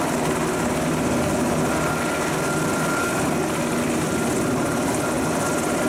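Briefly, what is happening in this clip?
US Coast Guard MH-60T Jayhawk helicopter running on the ground with its rotors turning: steady twin-turbine and rotor noise with a constant high whine over it.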